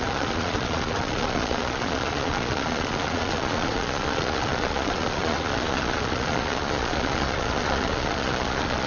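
Steady hiss of background noise with a faint low hum underneath, even throughout and without distinct events.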